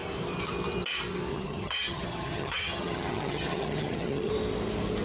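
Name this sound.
hammer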